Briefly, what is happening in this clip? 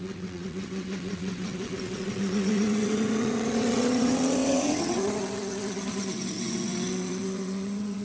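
V8 Supercar's V8 engine at high revs, growing louder as the car approaches and passes at speed, its pitch sliding down as it goes by and fades away.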